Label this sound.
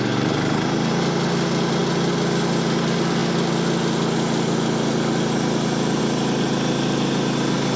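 sawmill engine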